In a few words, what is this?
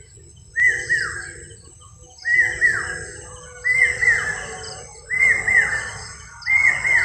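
bird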